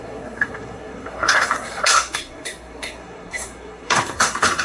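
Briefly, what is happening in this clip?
Ceramic dishes clinking and clattering as a bowl is taken down from a kitchen cupboard shelf stacked with plates and mugs.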